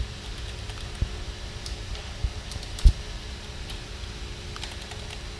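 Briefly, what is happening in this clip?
Sparse keystrokes on a computer keyboard: a few scattered clicks.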